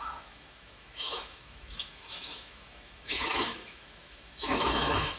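A person slurping thick instant ramyeon noodles into the mouth: a short slurp about a second in, two small ones, then two long, louder slurps around three and four and a half seconds in, the last lasting about a second.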